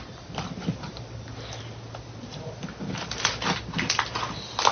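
Slime being kneaded and squeezed between the fingers: faint scattered clicks and small pops, coming more often after about three seconds.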